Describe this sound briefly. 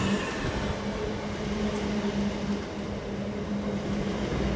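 Southeastern Electrostar electric multiple unit pulling away from the platform, its traction motors whining and rising in pitch as it accelerates, with the rumble of wheels on rail.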